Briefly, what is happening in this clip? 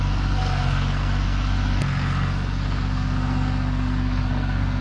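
A John Deere compact loader-backhoe tractor's diesel engine running steadily as the tractor drives with a loaded front bucket. The engine note shifts abruptly a few times.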